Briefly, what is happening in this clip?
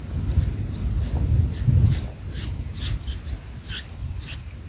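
Bulbul nestlings begging.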